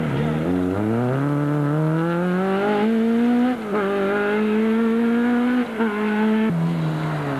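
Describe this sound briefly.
A rally car's engine accelerating hard, its pitch climbing steadily with brief dips at the gear changes.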